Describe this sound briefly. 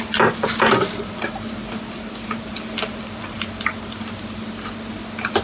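Close-up eating sounds: fried chicken being chewed and pulled apart by hand, heard as scattered small clicks and squishes.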